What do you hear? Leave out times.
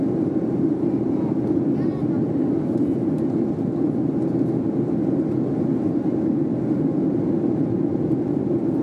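Steady cabin noise of an airliner in cruise flight: a loud, even rush of engine and airflow noise, low in pitch, unchanging throughout.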